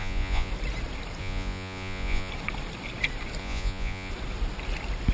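Kayak paddle strokes in calm water: faint, scattered splashes and drips from the blade and water lapping at the hull, over a low steady rumble.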